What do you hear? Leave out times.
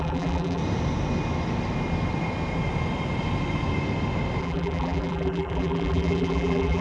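GWR Class 802 bi-mode train pulling out of the platform.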